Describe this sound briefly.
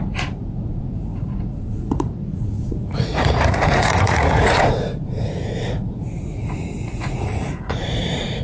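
Handling noise of small plastic action-figure hands: rustling and clicking in two stretches.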